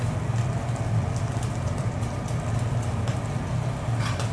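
Steady hiss and crackle of food sizzling on a teppanyaki griddle over a low steady hum. Near the end a person gives a short 'mm' that rises and falls.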